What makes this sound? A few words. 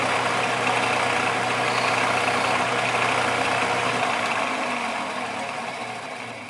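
lathe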